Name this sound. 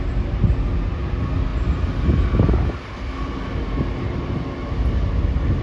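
machinery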